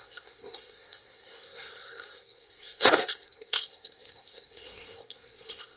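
Eating by hand from steel plates: faint chewing and fingers working rice on the metal, with one short, sharp burst of noise about two and a half seconds in and a smaller one just after. A steady high-pitched whine runs underneath.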